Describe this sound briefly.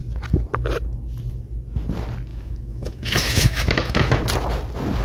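Paper rustling and crinkling with sharp clicks and knocks as the pages of a spiral sketchbook are handled and turned close to a phone's microphone.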